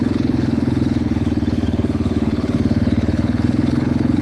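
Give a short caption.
Small vehicle engine running loud and steady at an even speed, heard close up.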